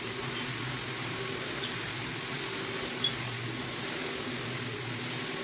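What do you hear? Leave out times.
JaniLink rotary floor buffer screening the old finish off a hardwood floor: a steady motor hum under an even hiss of the abrasive screen on the wood, the hum swelling and fading slowly as the machine is swung across the floor.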